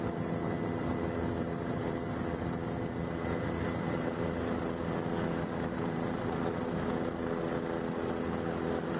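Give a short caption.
Helicopter in flight: a steady, loud engine and rotor drone made of several steady hum tones.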